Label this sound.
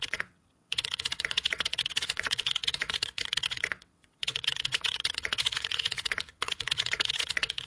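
mechanical keyboard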